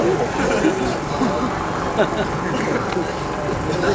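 Crowd of people murmuring and chattering, many voices at once with no one voice standing out.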